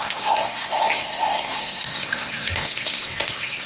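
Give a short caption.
Rainforest ambience: water dripping in scattered drops, with a steady high whine.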